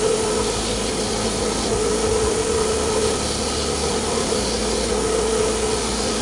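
Belt grinder running, its abrasive belt sanding a wooden knife-handle block: a steady hiss with a hum that swells and fades every second or so.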